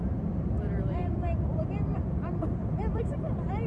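Steady low drone of an airliner cabin, with voices talking over it whose words can't be made out.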